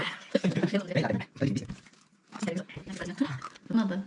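People talking, with a short pause about halfway through.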